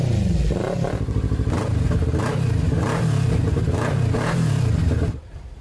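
Kawasaki sport motorcycle engine revved again and again through an aftermarket exhaust, its pitch rising and falling with each throttle blip. The sound cuts off abruptly about five seconds in.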